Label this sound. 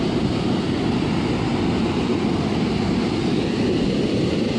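waterfall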